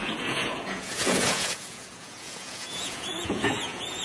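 A falcon calling in a quick run of short, sharp repeated notes, about three a second, starting a little past halfway. A brief scrape or rustle comes earlier, about a second in.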